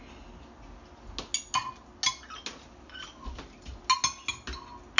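Metal spoons clinking and scraping against bowls and a pot while applesauce is spooned out: an irregular run of sharp clinks, the loudest in the middle and near the end.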